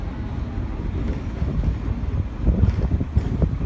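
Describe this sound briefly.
Hong Kong double-decker tram running along its street rails, heard from on board as a steady rumble.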